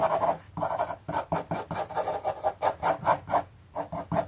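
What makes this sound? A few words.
pencil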